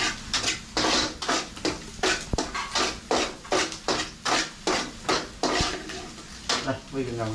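A metal spatula stirring and scraping in a cooking pan, about three strokes a second, as garlic is fried for a sour soup.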